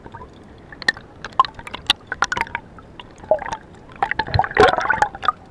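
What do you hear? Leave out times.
Underwater sound picked up by an action camera in its waterproof housing.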